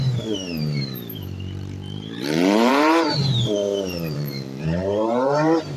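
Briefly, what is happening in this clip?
Triumph 675 three-cylinder motorcycle engine revving hard and dropping back again and again as the bike accelerates between cones and slows for tight turns. There are four sharp rising-and-falling rev bursts.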